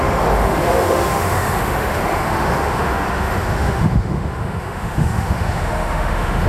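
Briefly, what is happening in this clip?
Road traffic on a city street: vehicles passing with a steady tyre-and-engine noise.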